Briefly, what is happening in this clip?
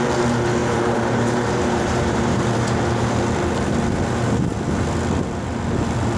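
GE C44-9W diesel-electric locomotive running.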